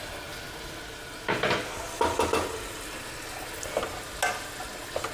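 Wooden spatula stirring raw jackfruit pieces frying in a little oil in a coated kadhai: a faint steady sizzle under the clatter of the pieces, with sharp knocks of the spatula against the pan, a quick run of them from about one and a half seconds in and two more near the end.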